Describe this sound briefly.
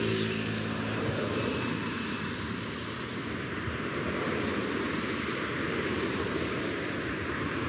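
Road traffic passing close by on a road bridge.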